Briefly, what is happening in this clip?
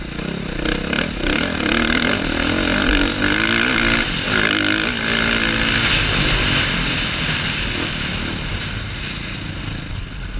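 2015 KTM 450 XC-F single-cylinder four-stroke dirt bike engine under way on a trail ride, rising and falling with the throttle, with wind and clatter on the helmet microphone.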